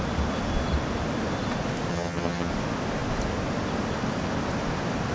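Wind buffeting the microphone: a steady rushing noise with gusty low rumbles, strongest about half a second in.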